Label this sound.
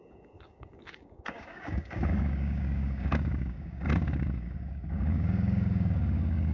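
motorcycle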